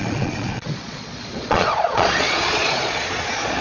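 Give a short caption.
Power tools working wood in a string of short cuts.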